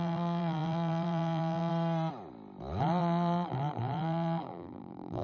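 Two-stroke chainsaw with a long bar cutting steadily at full throttle in the back cut of a large tree being felled. About halfway through the throttle is let off and the revs drop, then it is revved up again with a couple of quick dips, drops once more, and climbs back to full revs in the cut near the end.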